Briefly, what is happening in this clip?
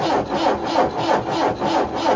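Backhoe's diesel engine being cranked in the cold. A faint steady hum and a few clicks come first.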